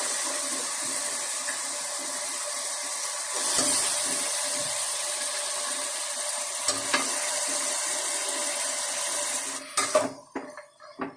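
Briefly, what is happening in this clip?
Raw mutton pieces sizzling and frying in hot onion-tomato masala in an open pressure cooker, a steady hiss with a few faint clicks of the ladle.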